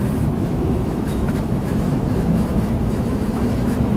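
Pencil scratching faintly on drawing paper in short sketching strokes, over a low steady room hum.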